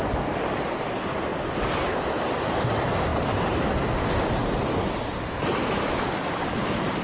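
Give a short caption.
Surf breaking and washing over a rocky shoreline, rising and falling in slow swells, with wind buffeting the microphone.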